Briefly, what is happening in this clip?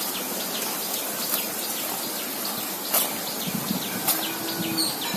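Small birds chirping in two short runs of quick, high chirps over a steady outdoor hiss.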